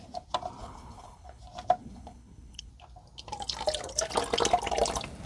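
Hot engine oil dripping, then running out of the sump into a plastic drain bucket as the sump plug is unscrewed by hand. A few light ticks and drips at first, then a denser pattering splash from about three and a half seconds in as the oil starts to flow.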